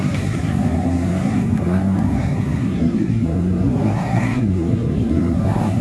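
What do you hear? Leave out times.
ATV quad engines running under load, their pitch shifting as the throttle works.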